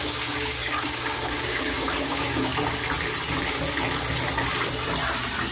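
Bathtub faucet running steadily, filling the tub, the stream splashing over a hand held under the spout.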